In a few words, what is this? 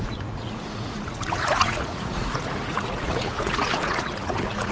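river water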